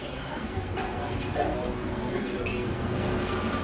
neoscenes: Cafe Mint for lunch